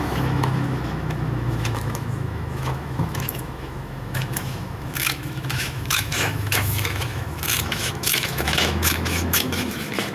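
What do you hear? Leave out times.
Enamelled copper wire coils being handled and pressed into the slots of an electric motor stator.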